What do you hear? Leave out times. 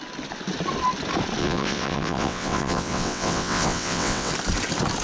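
Loaded touring bicycle rolling down a rough, overgrown dirt trail, heard through its handlebar-mounted camera: continuous rattling and clattering of the bike and its bags over bumps.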